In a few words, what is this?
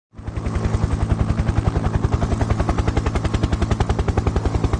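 helicopter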